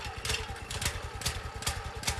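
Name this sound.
plate compactor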